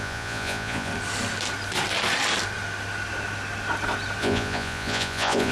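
Hand chisel working a Japanese pine beam at a joint: a sharp tap and a short scraping paring cut about one and a half seconds in, then a few lighter clicks and a brief scrape near the end.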